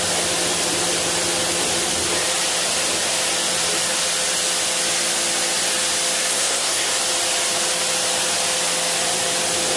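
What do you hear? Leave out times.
Pressure washer jet spraying water onto the bus floor: a continuous, even hiss with a steady low hum under it.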